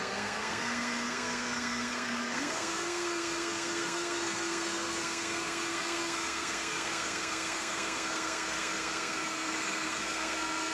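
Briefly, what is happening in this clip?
Vitamix blender motor pureeing potato leek soup: started on low.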